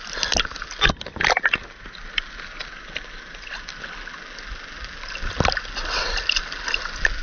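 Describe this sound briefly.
Sea water sloshing and splashing at a camera held at the water's surface, with frequent sharp, irregular slaps as small waves hit it.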